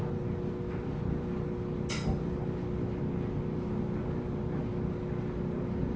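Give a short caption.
Front-loading clothes dryer running, its drum turning with a steady hum and low rumble under a constant two-note whine. Three sharp knocks break it.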